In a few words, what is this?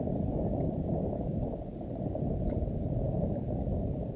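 water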